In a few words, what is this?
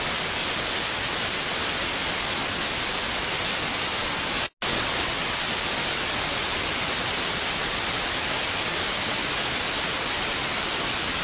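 static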